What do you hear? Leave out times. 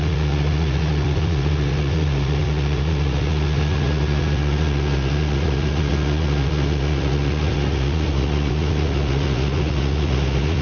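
Small aircraft's engine and propeller droning steadily in level cruise, heard from inside the cockpit, with no change in pitch.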